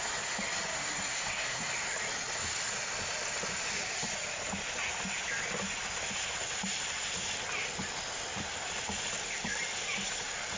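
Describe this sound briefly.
Aerosol chain lube spraying onto a motorcycle drive chain in a steady hiss, with faint irregular ticks underneath.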